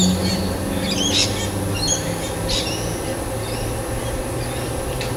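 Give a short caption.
Wild birds calling.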